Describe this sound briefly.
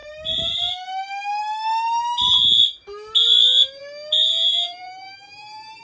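A fire alarm speaker plays a whoop evacuation tone: three slow rising sweeps.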